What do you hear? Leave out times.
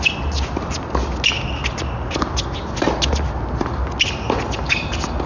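Singles tennis rally on an outdoor hard court.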